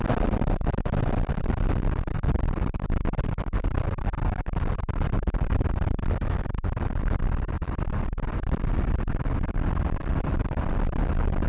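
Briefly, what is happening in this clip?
A car engine pulls hard under heavy wind rumble on the microphone.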